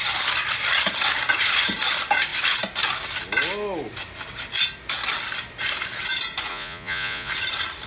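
A metal hand trowel scraping and turning fresh, wet concrete against the steel pan of a wheelbarrow in repeated gritty strokes. A brief tone rises and falls once about three and a half seconds in.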